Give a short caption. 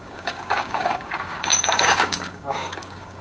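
Loose metal hardware clinking and rattling as it is handled and spills out of a parts box: an irregular scatter of sharp clicks, some with short, high metallic rings.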